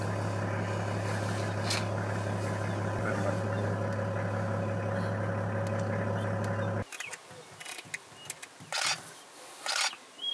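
Steady low hum of an idling vehicle engine, cutting off abruptly about two-thirds of the way through. After it come two sharp clicks about a second apart and, near the end, two short high chirps.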